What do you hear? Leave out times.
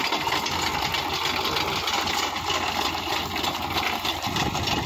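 Tractor diesel engine running under load while its chain trencher attachment digs a trench, the toothed chain clattering through the soil.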